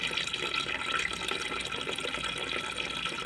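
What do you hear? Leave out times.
Steady flow of liquid running from a plastic hose into a bucket of solution, splashing and bubbling at the surface.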